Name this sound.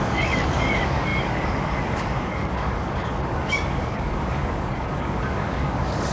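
bird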